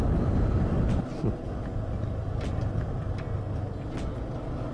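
Motorcycle running at a steady riding pace, its low engine hum mixed with road and wind rumble. The sound drops a little about a second in.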